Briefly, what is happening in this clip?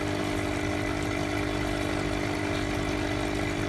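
Aquarium air pump humming steadily, with air bubbling up through the water of the fishbowl.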